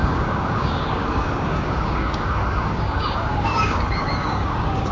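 Outdoor ambience: a steady background rush with scattered short, high chirps and whistled sweeps, a few at a time, about a second in and again around three to four seconds in.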